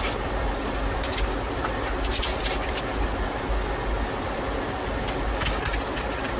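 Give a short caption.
A few sharp clicks and light scrapes of broken back-glass pieces and a metal pry tool against an iPhone XR's frame, over a steady background hum.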